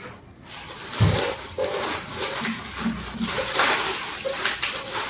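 Large plastic courier bag rustling and crinkling as a hand rummages inside it, with a soft thump about a second in.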